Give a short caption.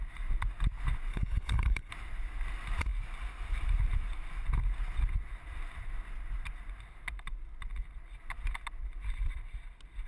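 Wind buffeting a handlebar-mounted action camera on a mountain bike as it runs fast over a rocky gravel trail: a steady rumble of wind and tyre noise with frequent sharp knocks and rattles from the bike over stones.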